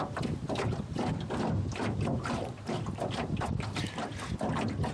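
Water lapping and splashing against the hull of a small boat under way, a quick irregular run of splashes.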